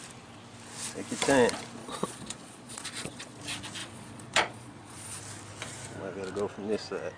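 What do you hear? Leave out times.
Plastic scraper rubbing and scraping in short, irregular strokes as it works under an adhesive-backed car emblem on the painted fender.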